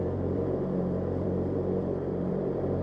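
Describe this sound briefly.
Late-1990s Yard Machines riding mower's 18 hp Briggs & Stratton opposed-twin engine running steadily while the mower drives along.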